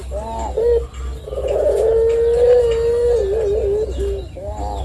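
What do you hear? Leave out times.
Caged collared dove (puter) cooing.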